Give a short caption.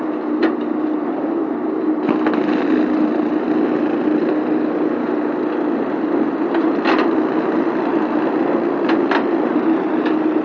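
Marolin 500 flail mulcher head on a truck-mounted articulated arm running steadily as it chops roadside grass, a constant mechanical hum with sharp cracks at irregular moments as cut material and debris strike the rotor.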